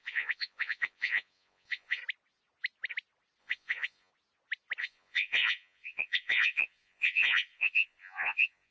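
Common quail calling: short, high notes in quick clusters of two or three, spaced out at first, then louder and more crowded from about five seconds in.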